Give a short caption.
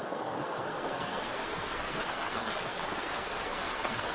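Mountain stream rushing over rocks.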